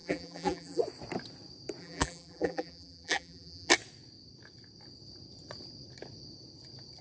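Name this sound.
cricket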